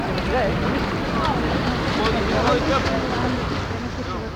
Soundscapes > Urban
071 PEDROINESBRIDGE TOURISTS WATER-PLAY 3
speaking, female, male, water, voices